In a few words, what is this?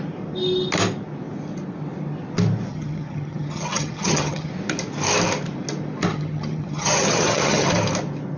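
sewing machine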